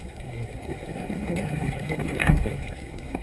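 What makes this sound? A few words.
scuba regulator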